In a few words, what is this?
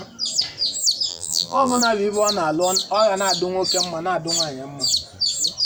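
bird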